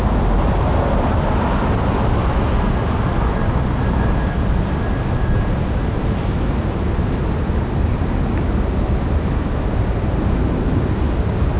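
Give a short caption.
Road traffic ambience.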